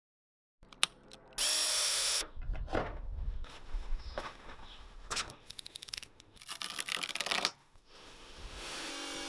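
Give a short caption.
Installation work: a cordless power drill runs in a few short bursts, between scattered clicks and knocks of hand work on metal screen tracks.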